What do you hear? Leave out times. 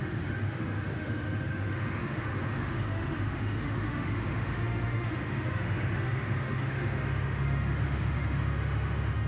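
Scania K380 coach's DC12 06 inline six-cylinder diesel engine running steadily, a deep drone with a faint high whine above it.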